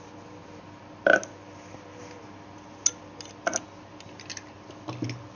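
A few short clicks and knocks of a steel wheel pizza cutter and hands working on a wooden board while trimming a pastry. The loudest comes about a second in, then several smaller ones in the second half.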